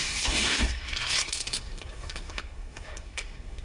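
Laptop being handled on a workbench: irregular clicks, taps and rustles as its lid is tilted back and the machine is turned about, with a louder rustle just under a second in and a sharp click late on.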